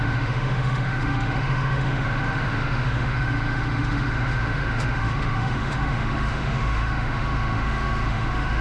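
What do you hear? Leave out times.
New Holland TD85 tractor's turbo diesel engine running steadily under load, pulling a disc harrow through ploughed ground, heard from inside the cab. A deep engine drone carries a steady, slightly wavering turbo whine above it.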